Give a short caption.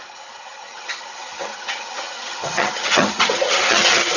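Frozen Brussels sprouts poured from a plastic bag into a plastic bowl.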